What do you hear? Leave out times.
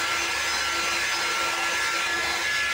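Handheld hair dryer running steadily, blowing air onto a freshly bathed puppy's fur: an even rushing hiss with a thin steady whine.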